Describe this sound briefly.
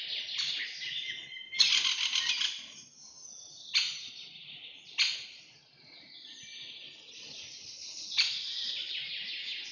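Songbirds chirping and trilling in phrases that come and go.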